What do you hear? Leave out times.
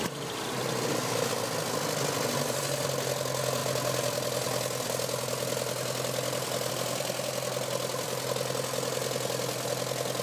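Ferguson tractor's engine running on TVO (tractor vaporising oil) with a steady beat.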